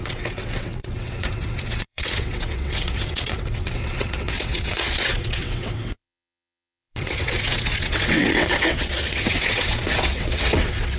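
Plastic card packaging crinkling and rustling as it is handled, in scattered crackles over a steady low hum. The audio drops out completely for about a second midway and for a moment twice more.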